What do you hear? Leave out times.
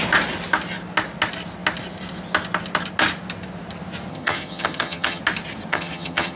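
Chalk writing on a chalkboard.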